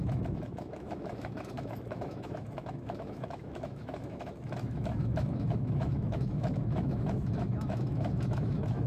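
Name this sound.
horse hooves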